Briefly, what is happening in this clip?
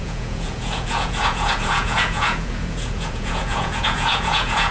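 A wooden stir stick scraping and scratching as thickened epoxy putty is worked on a wooden board, coming and going in short spells.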